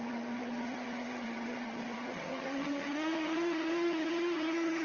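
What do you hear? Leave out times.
Mondial ProMaster 1500 blender running with only water in the jar: a loud motor whine over churning water.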